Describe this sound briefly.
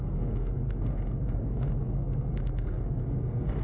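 Steady rumble of a bicycle rolling along coarse chip-seal asphalt, heard through a camera mounted on the bike. Tyre and road noise runs without a break, with scattered small clicks and rattles.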